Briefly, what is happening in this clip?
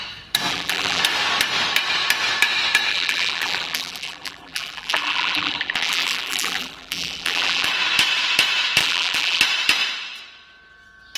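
Steel body hammer striking a sheet-steel flange clamped between angle irons on a steel bench, fast runs of blows with the metal ringing, broken by short pauses as the metal is folded and shaped.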